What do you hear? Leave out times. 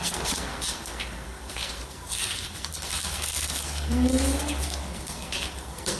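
Felt-tip marker scratching on cardboard in quick, short colouring strokes, faint.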